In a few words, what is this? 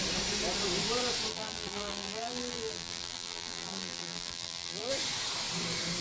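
hiss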